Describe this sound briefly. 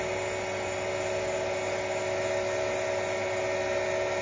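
Dikmaksan DMS 500 cold-press screw oil press running steadily while pressing walnuts: an even motor-and-gearbox whine made of several held pitches.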